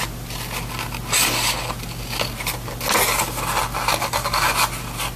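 Scissors snipping through a thin book page in a series of short cuts, the loudest about one and a half seconds in and again about three seconds in.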